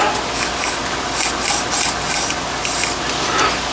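Farid K2 titanium framelock folding knife's blade being slowly swung open: a faint gritty scraping with a few small ticks. It is the silicon nitride ceramic detent ball riding over the rough hot-rolled finish on the CPM-REX121 blade; it sounds gritty but is no fault.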